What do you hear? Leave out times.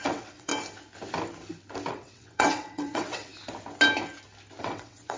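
Metal spoon stirring and scraping spices, dried red chillies and coconut being dry-roasted in a metal kadai.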